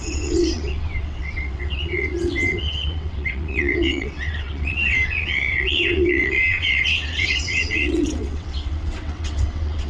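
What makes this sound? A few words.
pigeon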